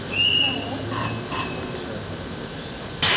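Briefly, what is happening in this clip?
An Eizan Electric Railway train standing at a station.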